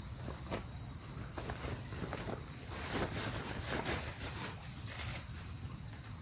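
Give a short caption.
Steady high-pitched insect chorus, with a few brief rustling knocks.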